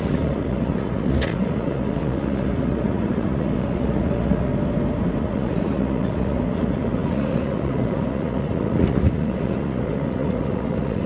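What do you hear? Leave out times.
Steady engine and tyre rumble of a car driving on the road, heard from inside the cabin, with a faint wavering whine over it.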